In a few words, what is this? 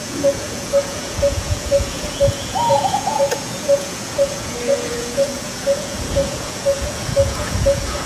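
bird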